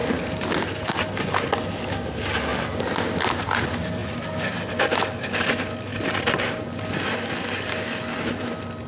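Hands squeezing and crumbling a dry, grainy powder block: scattered soft crunches and crackles at an uneven pace, a few sharper than the rest, thinning out near the end.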